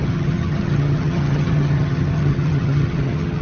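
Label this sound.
vehicle engine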